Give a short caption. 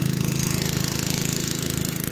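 Small engine-driven water pump running steadily with a fast, even chugging beat, pumping the water out of a pond through its corrugated hose.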